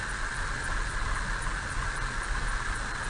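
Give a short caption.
Steady road noise inside a car driving slowly on a gravel road.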